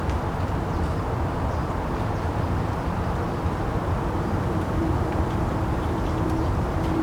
In the bamboo forest, Traffic Sound
Zoom H4n +Rode NT4